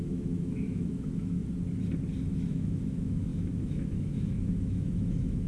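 A steady low machine hum with a rumble beneath it, unchanging throughout, with a few faint light clicks over it in the middle.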